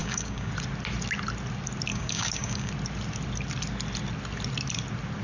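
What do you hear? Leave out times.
Brine dripping and trickling off a handful of pickled mustard greens as they are lifted out of a plastic container, with scattered small wet drips and squishes.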